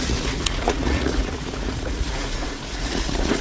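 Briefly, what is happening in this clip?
YT Izzo mountain bike rolling fast over dirt trail: steady tyre and wind rush on the microphone with low rumble, and a few sharp knocks from the bike over roots or rocks.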